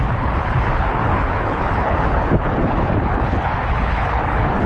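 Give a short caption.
Wind rushing over the microphone while riding a bicycle: a loud, steady rush with no pauses.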